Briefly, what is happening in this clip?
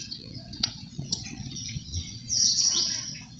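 Birds chirping and calling.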